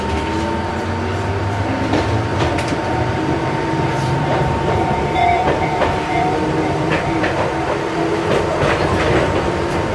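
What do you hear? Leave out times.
Enoshima Electric Railway train pulling away from a station, heard from the cab.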